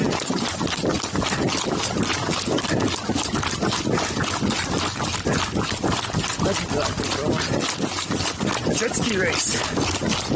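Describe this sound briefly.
Pack burro walking on a road, heard from its pack.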